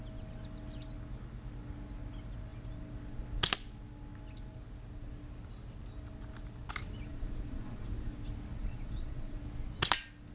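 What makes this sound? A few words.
water balloon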